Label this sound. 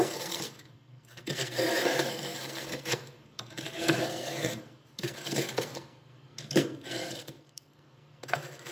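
frost scraping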